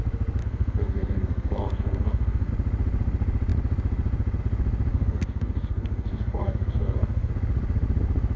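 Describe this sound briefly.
A steady, low engine drone with fine, rapid pulsing, with people talking in the background at times.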